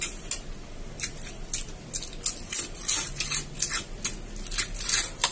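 Someone eating: chewing, with irregular short clicks and scrapes of a metal spoon in a ceramic bowl.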